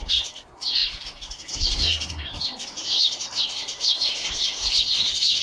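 Several small songbirds chirping and twittering in quick, overlapping high notes.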